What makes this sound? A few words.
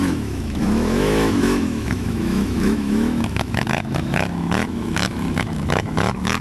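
ATV engine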